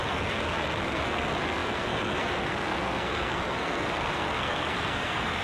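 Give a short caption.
Loud, steady noise of a radio-controlled model plane's motor and propeller in flight, mixed with wind rushing over the microphone of a camera mounted on its wing.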